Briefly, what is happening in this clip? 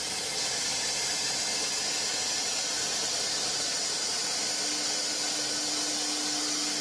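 CNC router spindle running at speed, its V-bit cutting shallow grooves into a rigid polyurethane foam board. It makes a steady, high-pitched hiss.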